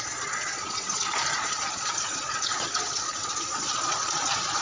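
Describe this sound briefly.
Potato rings deep-frying in hot oil in a pan: a steady sizzle with fine crackling from the bubbling oil, with a few soft thumps.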